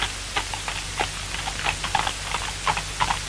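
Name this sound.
tapping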